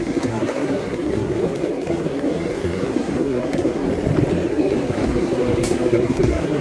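Steady rush of sea water washing over a shallow rocky reef, with an uneven low rumble of wind buffeting the microphone.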